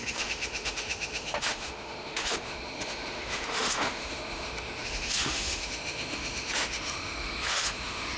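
A shovel biting into earth, a stroke every second or so, about eight strokes in all. Underneath is a steady night chorus of crickets and other insects trilling.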